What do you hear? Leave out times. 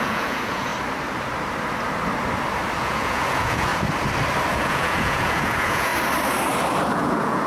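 Road traffic going by.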